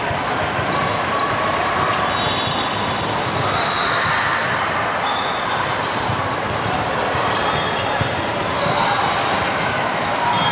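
Volleyball gym din during a rally: volleyballs being struck and bouncing on a hardwood floor over the steady chatter of players and spectators in a large hall.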